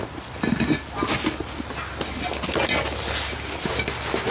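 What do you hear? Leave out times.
Metal wheelbarrow rim and rubber tyre being handled on cardboard: scattered light knocks, clinks and rubbing as the rim is set into the tyre.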